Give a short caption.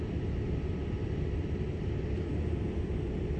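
Jet airliner cabin noise heard at a window seat in flight: a steady, loud low rumble of engines and rushing air that holds even throughout.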